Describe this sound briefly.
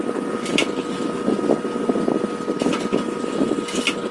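15-micron diamond film on a guided sharpener's rod-mounted holder being stroked repeatedly across a ceramic knife blade, a continuous gritty scraping with a few sharp clicks.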